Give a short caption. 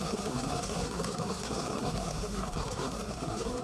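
Steady rolling rumble and hum of a bicycle ride on asphalt, picked up by a camera mounted under the handlebars, with a few short sharp ticks.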